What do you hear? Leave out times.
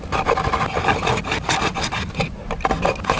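Hand plane scraping in quick, irregular strokes across the freshly cut end grain of an ash trunk, shaving it smooth so the growth rings show.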